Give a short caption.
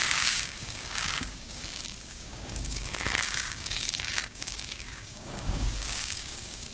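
Hands crushing and rubbing crispy, crumbled dry soap from broken soap balls, a dry crunching and crumbling that comes in several surges as the fingers squeeze and work through the pile.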